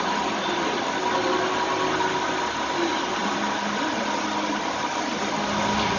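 A glass-bottom boat's motor running, heard as a steady even rumble and hiss with a faint steady whine over it.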